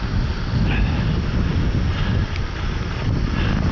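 Wind buffeting the microphone of a bicycle-mounted action camera while riding, over the low rumble of the tyres on cracked asphalt, with a brief knock a little past three seconds in.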